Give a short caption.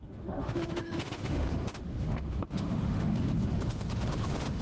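Carl Schlieper Tjap Mata hand saw cutting through a clamped block of wood, its teeth rasping through the grain in quick strokes.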